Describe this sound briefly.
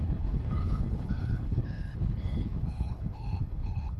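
Paragliding variometer (XCtracer Mini IV) beeping a rapid series of short tones whose pitch steps up and down, signalling climb in a thermal.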